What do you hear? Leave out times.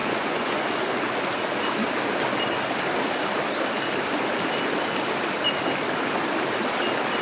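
Creek water rushing steadily over shallow rapids, with short, high, single-note pings of bell miners (bellbirds) repeating throughout.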